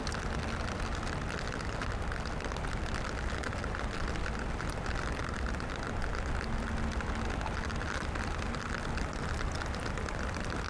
river Drava, Loka - playing with rain drops from umbrella onto surface of water